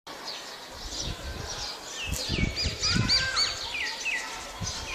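A flock of small birds chirping, many short, quick calls overlapping one another, with a few dull low thumps about two to three seconds in.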